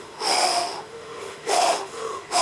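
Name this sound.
breathing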